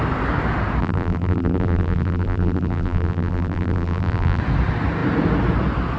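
Steady low rumble of road traffic, with no goose calls standing out.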